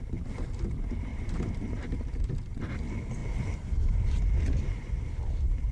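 Wind buffeting the microphone, a steady low rumble with a few faint knocks.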